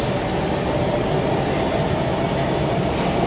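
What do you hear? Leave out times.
Siemens C651 MRT train accelerating away from a station, heard from inside the car. Its GTO-inverter traction motors give a whine that rises slowly and steadily in pitch over the steady rumble of the wheels on the rails.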